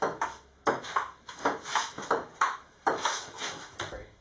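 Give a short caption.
Table tennis rally.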